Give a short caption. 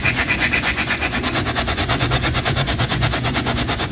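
Steel wool scrubbing a small knurled brass part of a hand plane.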